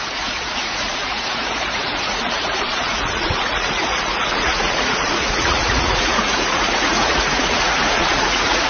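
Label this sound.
stream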